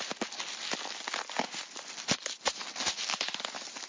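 Bubble wrap being handled and pulled apart: plastic crinkling and crackling, with a dense, irregular run of sharp clicks.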